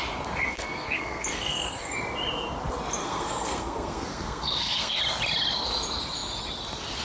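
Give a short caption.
Wild birds chirping and singing in short phrases over steady background noise.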